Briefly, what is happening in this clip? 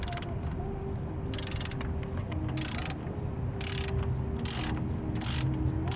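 Socket ratchet wrench clicking in short bursts on each return stroke as a 17 mm brake caliper mounting bolt is backed out.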